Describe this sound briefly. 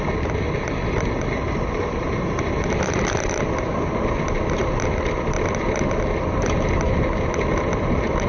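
Bicycle riding along a paved path.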